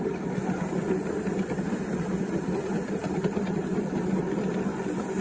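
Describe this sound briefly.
A 5-inch gauge model LNER B1 live-steam locomotive running steadily under way, its exhaust and running gear making a loud, continuous, even sound.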